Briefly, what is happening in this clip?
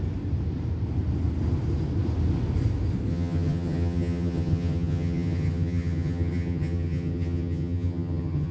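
Autorack freight cars rolling past close by: a steady, loud, low noise of steel wheels running on the rails.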